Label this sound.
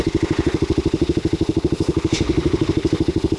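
motorcycle engine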